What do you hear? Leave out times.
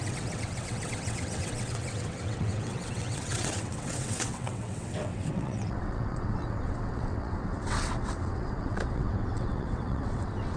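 Steady wind noise rushing over the microphone.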